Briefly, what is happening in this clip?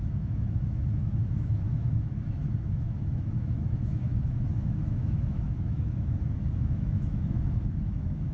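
Steady low rumble of a Boeing 787-9's engines and airflow heard inside the cabin during the descent to landing.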